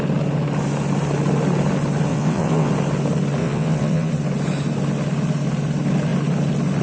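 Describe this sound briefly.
Electric mixer motor running steadily with a low hum, its blade churning a thick batch of mayonnaise in a large stainless steel bowl.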